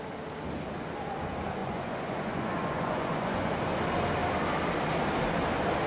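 Water rushing and churning in a boat ride's flume channel, a steady noise that grows louder.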